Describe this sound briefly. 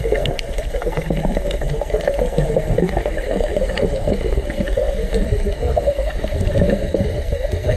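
Muffled underwater sound of water churning and bubbling around a camera held under the surface, a steady crackling wash with no distinct events.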